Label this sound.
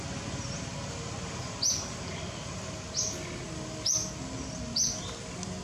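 bird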